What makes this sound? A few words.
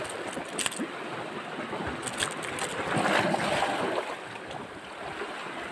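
waves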